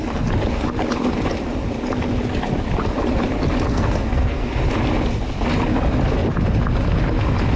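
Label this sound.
wind noise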